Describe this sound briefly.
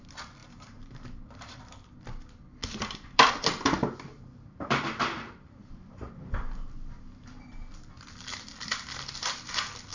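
Trading-card pack wrappers being torn open and crinkled by hand, in irregular bursts of tearing and crumpling.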